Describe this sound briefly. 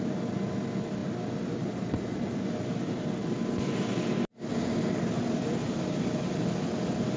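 Steady hum and air noise of running air-conditioning equipment.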